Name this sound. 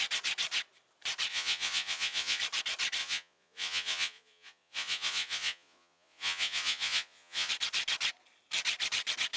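sandpaper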